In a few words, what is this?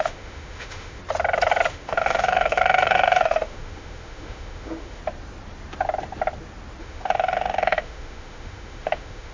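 weasel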